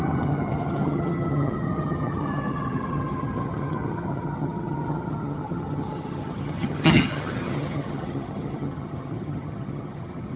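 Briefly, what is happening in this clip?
Road and engine noise heard from inside a moving car, building as it pulls away.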